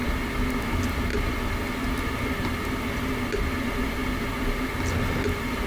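A few faint computer mouse clicks, spaced a second or two apart, over low room tone.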